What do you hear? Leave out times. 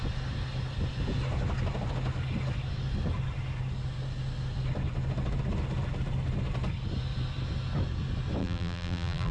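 A small fishing boat's engine running steadily with a constant low drone, with scattered knocks and clatter on deck while a line is hauled in.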